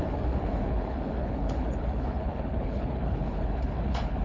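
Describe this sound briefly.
Inside a moving passenger train.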